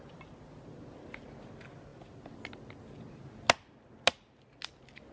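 Small hatchet chopping fatwood against a fallen log: a few light knocks of wood, then two sharp chops about half a second apart, followed by a lighter third.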